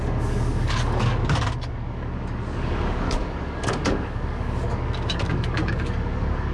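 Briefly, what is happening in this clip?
Heavy truck engine idling steadily.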